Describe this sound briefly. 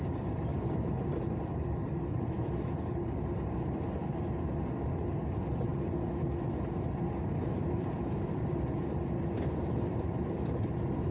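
Steady engine and road noise of a vehicle cruising along a highway, with a constant hum.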